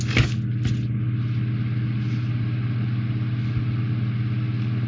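A steady low machine hum, with a few brief handling clicks and rustles in the first second as the paper instruction sheet is picked up.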